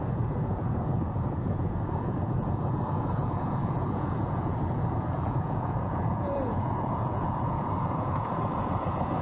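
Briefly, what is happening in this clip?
Steady road and engine noise inside a car cruising on a freeway at about 65 to 70 mph.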